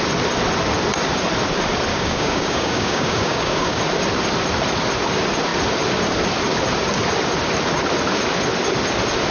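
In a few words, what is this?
stream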